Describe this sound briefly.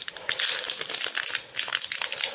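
Foil wrapper of a Bakugan trading-card booster pack crinkling in the hands as it is opened, a dense run of irregular crackles.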